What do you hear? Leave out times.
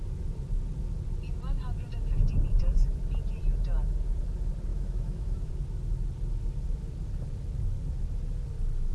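Steady low rumble of a car's engine and tyres heard from inside the cabin while driving through city traffic.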